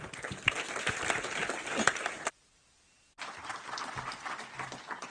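Audience applauding, a dense patter of many hands clapping; it cuts out abruptly for most of a second about halfway through, then carries on.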